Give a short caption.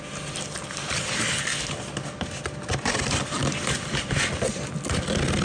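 A corrugated cardboard shipping box being handled and opened by hand: scattered scraping and rustling of cardboard as its flap is pulled open.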